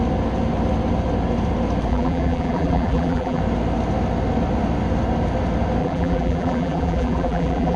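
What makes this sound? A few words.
car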